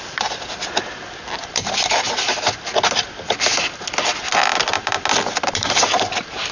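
Plastic clicks and scraping as a cap is pried off the steering-column nub and the push-to-talk voice-control lever is pushed and snapped into place. Sharp clicks come one after another throughout, with longer scraping around the middle.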